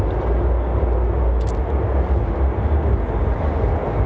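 Steady low outdoor rumble with no clear single source, heaviest in the deep bass, with a couple of faint ticks.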